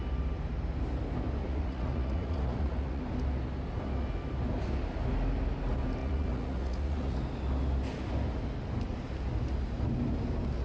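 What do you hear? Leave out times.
Steady low rumble of road traffic and construction machinery, with a few faint tones coming and going.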